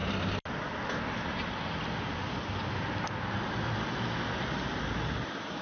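Fire engine's diesel engine idling, cut off abruptly under a second in. Then steady road and traffic noise as a car approaches.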